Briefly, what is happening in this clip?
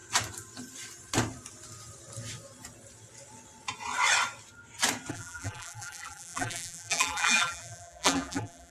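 Paratha frying in a little oil in a non-stick pan, a steady sizzle, while a metal spatula scrapes and taps against the pan as it presses and turns the bread. A few louder scrapes come now and then.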